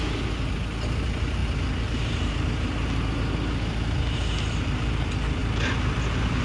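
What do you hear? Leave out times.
Street traffic.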